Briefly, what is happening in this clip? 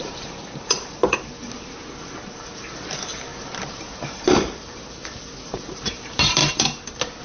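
Metal cooking pot knocking and clanking against the sink while boiled potatoes are drained of their cooking water.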